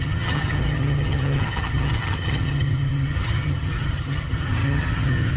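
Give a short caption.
2009 Arctic Cat Z1 Turbo snowmobile's 1,056 cc turbocharged four-stroke three-cylinder engine running under way, with a loud rushing hiss.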